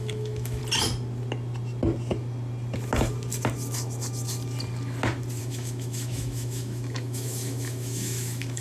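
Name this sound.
handling noise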